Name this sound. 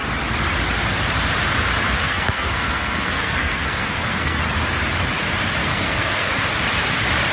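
car horn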